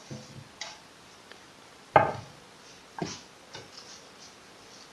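A few irregular knocks and taps of a kitchen knife on a wooden cutting board, the loudest about two seconds in.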